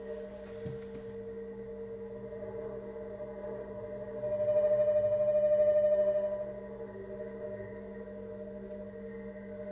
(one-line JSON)
{"title": "Sound Room In Marjaniemi, Hailuoto, Finnland - line tilt installation 05", "date": "2012-05-24 12:53:00", "latitude": "65.04", "longitude": "24.56", "altitude": "8", "timezone": "Europe/Helsinki"}